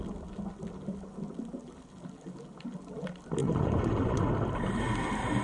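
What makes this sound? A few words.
underwater bubbling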